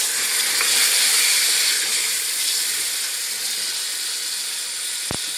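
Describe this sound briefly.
Raw mutton pieces sizzling as they fry in hot oil with browned onions and garlic, stirred with a wooden spatula.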